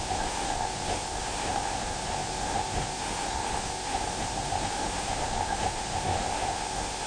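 Light aircraft's engine and propeller running at full takeoff power, heard inside the cockpit as a steady drone with a constant hum and hiss.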